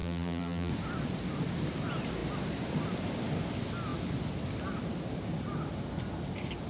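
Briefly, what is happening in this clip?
Steady wind noise rushing and buffeting on the microphone.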